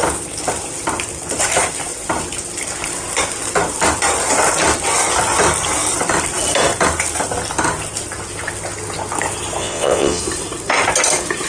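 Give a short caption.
Steel ladle scraping and clinking against a nonstick kadhai, stirring a thick spice paste as it fries in oil, with a faint sizzle. The strokes come irregularly.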